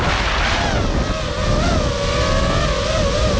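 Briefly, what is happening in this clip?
FPV racing quadcopter's brushless motors (T-Motor F40 2400KV) driving 5-inch three-blade props, whining in a pitch that rises and falls with the throttle. The whine sits over a heavy low rumble.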